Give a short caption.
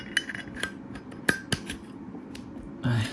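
Zippo lighter being handled: faint, scattered metallic clicks and clinks.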